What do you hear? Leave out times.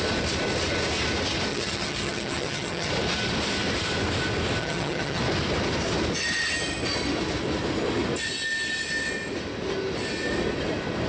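Freight cars of a mixed manifest train (tank cars and covered hoppers) rolling past close by, with the steady noise of steel wheels on the rails.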